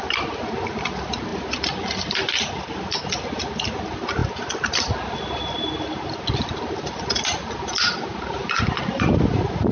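Plastic pens being handled: scattered small sharp clicks and taps, at irregular times, as caps and barrels are fiddled with. A few duller knocks come near the end.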